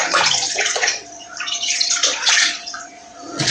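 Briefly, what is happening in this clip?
Hands splashing and swishing water in irregular bursts while scrubbing and rinsing a small brass item in a basin.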